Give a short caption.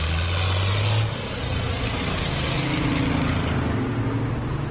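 Vintage tractor engine chugging as it drives through a shallow ford close by, its tyres throwing up splashing water.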